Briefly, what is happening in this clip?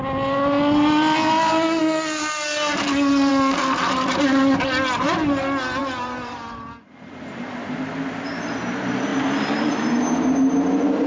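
Porsche 991 Turbo S twin-turbo flat-six revving and accelerating past in street traffic, its note rising and falling several times as it passes and pulls away.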